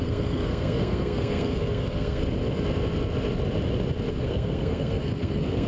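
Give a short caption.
Motorcycle riding at steady road speed: a constant rush of wind and tyre noise at the front wheel.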